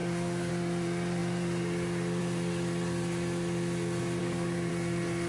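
Mercury 125 outboard motor running at a steady high speed under load, towing, holding one even pitch, over the hiss of churning wake water and wind.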